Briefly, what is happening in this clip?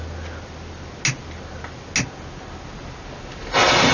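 Two sharp clicks of a handheld lighter being struck.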